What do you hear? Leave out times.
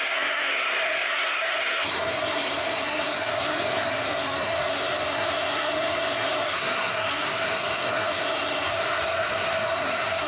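Zedar C600 portable carpet and upholstery spot cleaner running, its suction motor giving a steady high whine over rushing air.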